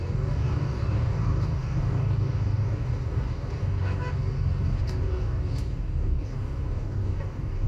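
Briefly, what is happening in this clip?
Truck engine running with a steady low rumble, heard from inside the cab in stop-and-go traffic.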